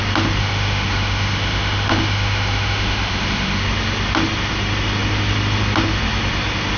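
Computer mouse clicking: five sharp single clicks, a second or two apart, over a low steady hum.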